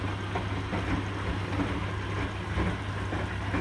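Hotpoint NSWR843C front-loading washing machine in its final rinse: the drum turns wet laundry through water over a steady motor hum. Irregular splashes and knocks come as the load tumbles.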